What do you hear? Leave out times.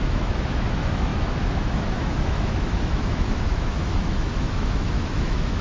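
Trümmelbach Falls, a glacier-fed waterfall running inside the mountain, rushing with a steady, loud roar of water, heaviest in the low end.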